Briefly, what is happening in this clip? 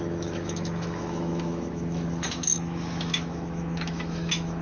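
A wrench and hand tools clink against metal on the motorcycle a handful of times, in scattered sharp knocks. Under them run a steady hum that shifts pitch now and then and a continuous cricket trill.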